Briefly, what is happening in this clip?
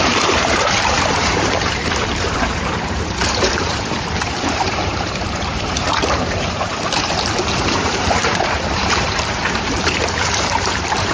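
Sea waves washing against the rocks of a breakwater, rising and falling, with wind buffeting the microphone.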